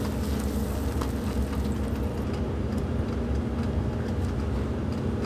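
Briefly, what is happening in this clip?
Slices of buttered bread sizzling on a flat-top griddle over a steady low mechanical hum.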